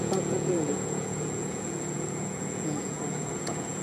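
Steady high-pitched insect drone, one unbroken tone.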